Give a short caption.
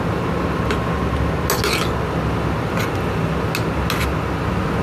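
Metal spoon clinking and scraping against a stainless steel frying pan while stirring a bean stew: scattered sharp clicks.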